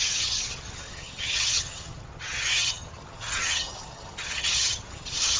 Kirkegade, Struer, Danmark - Two men raking gravel and fallen leaves in the graveyard
Two men raking gravel and fallen leaves in the graveyard.